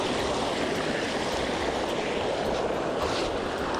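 Rocky mountain stream rushing steadily over and around stones close to the microphone.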